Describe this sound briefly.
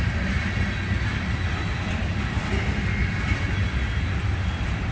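Freight cars of a trash train loaded with waste containers rolling past, with a steady rumble of steel wheels on the rails.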